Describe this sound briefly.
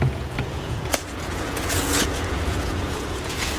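Food-prep handling noise: a small cardboard packet of chopped chives opened and shaken out over a plastic tub.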